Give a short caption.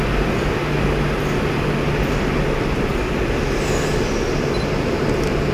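SNCB double-deck electric passenger train at the platform: a steady low rumble with an even hum underneath.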